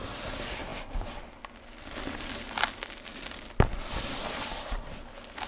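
Gloved hands crushing and squeezing blue gym chalk powder: soft, crunchy, hissing squishes in uneven bursts, with one sharp knock about three and a half seconds in.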